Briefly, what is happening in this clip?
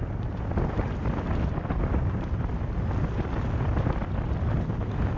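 Steady wind rushing over the microphone, mixed with the road and tyre noise of a car driving at speed.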